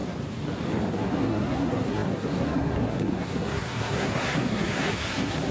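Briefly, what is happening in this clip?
Sea surf washing onto a sandy beach, with wind buffeting the microphone.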